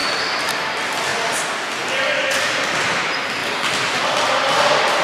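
Basketball bouncing on a hardwood court, with voices of players and referees in the hall.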